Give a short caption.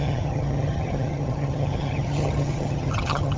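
Soft sloshing of water as a large walleye is held by the tail at the surface beside the boat to revive it, over a steady low hum.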